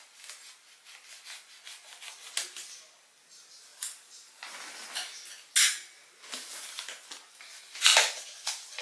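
Scissors and hands working at a cardboard product box and its packaging: a run of small clicks and rustles, with two louder bursts of rustling about six and a half and nearly eight seconds in.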